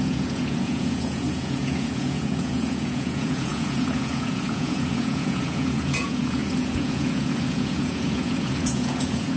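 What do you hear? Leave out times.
Fish heads sizzling steadily as they fry in hot oil in a stainless steel kadai, over a steady low hum. A few light clicks of a metal spatula against the pan come as the heads are turned.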